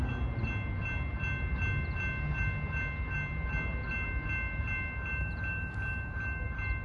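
Railroad grade-crossing bell ringing steadily, about three strikes a second, each stroke ringing into the next, over a low rumble.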